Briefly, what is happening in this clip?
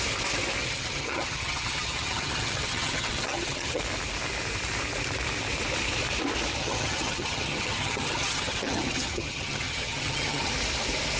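Rainwater running over a street storm drain grate and draining through it in heavy rain, a steady rushing noise.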